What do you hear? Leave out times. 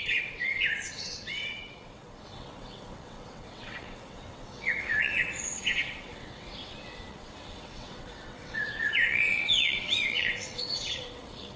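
Songbird singing in three bouts of quick, high chirping phrases.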